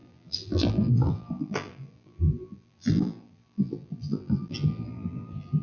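Kittens' paws thumping and scrabbling on a wooden floor as they pounce and dash about, a run of irregular knocks.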